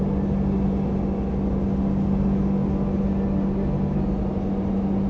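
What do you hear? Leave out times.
Steady low mechanical hum from a running appliance, with a few faint soft ticks.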